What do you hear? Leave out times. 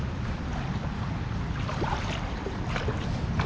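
Wind buffeting the microphone as a steady low rumble, with the occasional splash of feet wading through shallow water, about five in all.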